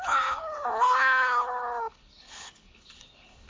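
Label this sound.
kitten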